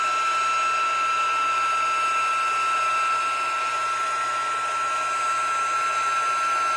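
Embossing heat tool running steadily, a high whine over a rush of blown air, as it melts copper embossing powder on cardstock.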